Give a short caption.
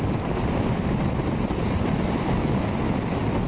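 Paramotor engine and propeller running steadily in flight, with heavy wind rushing over the microphone.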